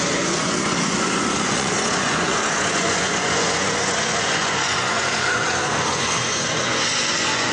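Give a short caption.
Several stock car engines running hard around a paved oval.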